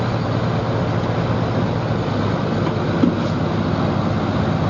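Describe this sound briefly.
International 1466 hot farm pulling tractor's 466-cubic-inch diesel engine idling steadily at the line, its pitch holding level without revving.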